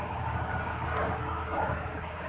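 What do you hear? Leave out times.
Diesel engines of a BEML hydraulic excavator and a rear dump truck running steadily while the excavator loads coal into the truck.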